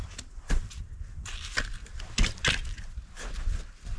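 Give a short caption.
A hiker's boots crunching step by step on the trail at an uneven pace, with sharp crunches and scuffs.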